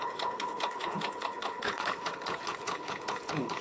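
A stepper motor salvaged from a printer, 200 steps per revolution and driven by an A4988 chopper driver, turning a drilling machine's leadscrew. It gives a steady high whine with fast, even ticking, and a sharper click about two seconds in.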